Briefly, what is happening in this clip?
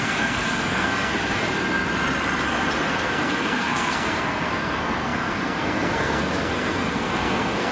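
Ambulance two-tone siren, stepping back and forth between a high and a low tone.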